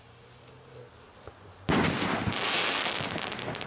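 Black Gemini firework rocket bursting overhead about two seconds in, followed by a shower of crackling that thins out near the end.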